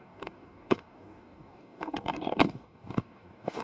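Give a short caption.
Handling noise from a phone being shaken and gripped.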